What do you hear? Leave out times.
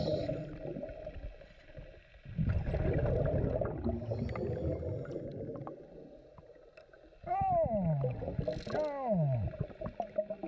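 Scuba diver breathing through a regulator underwater.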